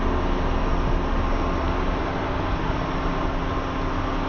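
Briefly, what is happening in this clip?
Maggi instant noodles boiling in water in a pan on an induction cooktop: a steady hissing, bubbling noise with a steady hum and a faint high whine.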